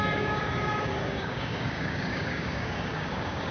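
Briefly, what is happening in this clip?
Busy street traffic noise, a steady rumble with short, faint tones now and then that may be distant horns.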